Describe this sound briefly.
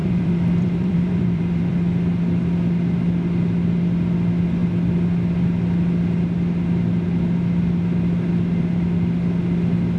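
Boeing 737-800 airliner heard from inside the cabin on approach: a steady drone of its CFM56-7B turbofan engines and airflow, with a strong, even low hum.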